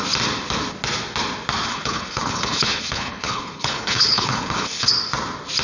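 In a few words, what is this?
basketball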